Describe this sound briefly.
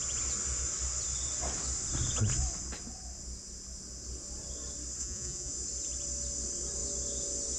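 Insects chirring steadily in a continuous high-pitched drone.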